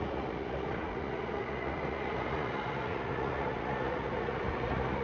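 Tokyo Metro 15000 series train standing at a platform, its on-board equipment humming steadily over station noise. A faint steady tone grows a little stronger near the end.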